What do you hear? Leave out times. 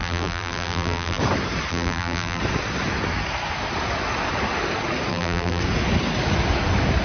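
City street traffic, cars driving past, with wind rumbling on the microphone.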